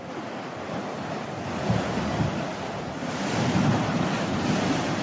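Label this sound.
ocean waves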